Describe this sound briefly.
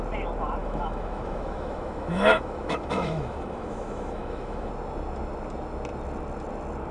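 Steady road and engine noise heard from inside a vehicle cruising on a highway.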